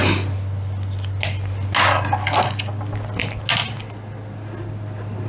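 Pens and small objects handled on a desk: a soft rustle at the start, then a handful of sharp clicks and taps over about two and a half seconds, as a pen is put down and another taken up to draw.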